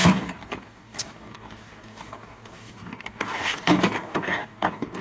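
Plastic tool cases being shifted and lifted in a metal tool chest drawer: a burst of scraping clatter at the start, then more knocks and rattling in the second half.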